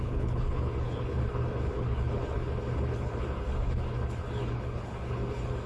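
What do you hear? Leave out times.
Diesel parking heater running steadily on used automatic transmission fluid, its combustion exhaust making a low, even rumble at the outlet as it vents a thick white plume of smoke.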